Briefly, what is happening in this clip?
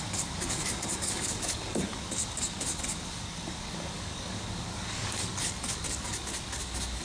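Paintbrush scrubbing and dabbing over model rock castings: a quick run of short, scratchy strokes.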